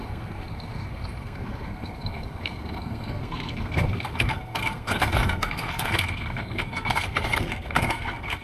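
An electric ultralight trike rolling over bumpy grass: a low rumble with rattling and knocking from the frame and wing. The knocks come thicker and louder from about three and a half seconds in.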